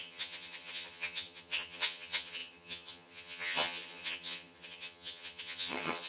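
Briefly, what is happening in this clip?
Hot oil crackling and popping in a cast-iron Dutch oven.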